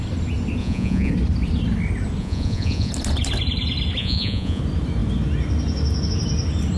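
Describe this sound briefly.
Outdoor garden ambience: scattered bird chirps over a steady low rumble.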